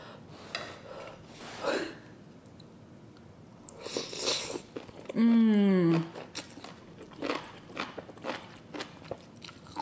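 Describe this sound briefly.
Close-up eating sounds of Samyang instant noodles.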